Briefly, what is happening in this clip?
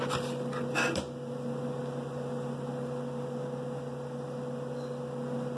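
Steady low electrical hum.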